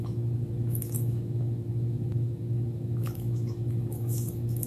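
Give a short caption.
A puppy gnawing on a hard bully stick: spurts of crisp clicks and crunches of teeth on the chew, with pauses between, over a steady low hum.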